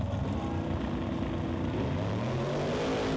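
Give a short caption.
Two drag-radial race cars' engines held at high revs on the starting line.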